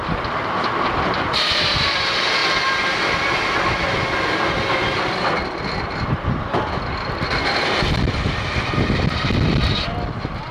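Large circular head saw of a steam-powered sawmill cutting through a log as the carriage feeds it past the blade: a high, steady whine starts sharply about a second in and cuts off near the end as the blade leaves the cut, over the low rumble of the mill running.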